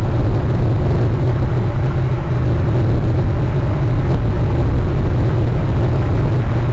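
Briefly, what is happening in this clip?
Steady low rumbling noise with no distinct calls or knocks.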